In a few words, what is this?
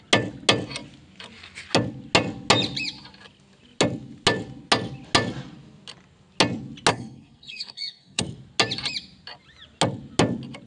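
hammer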